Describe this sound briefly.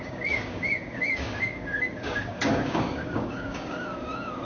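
Metal lathe turning a round bar, the cut throwing off spiral chips, with a high squealing tone from the cut that wavers and slowly drops in pitch.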